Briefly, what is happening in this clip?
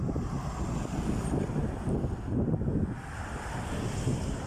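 Wind buffeting the microphone of a camera carried on a moving bicycle: a steady, heavy low rumble that flutters constantly.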